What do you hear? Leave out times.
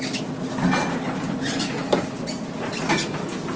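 Hospital bed being wheeled along a corridor: irregular light knocks and rattles over a steady low hum.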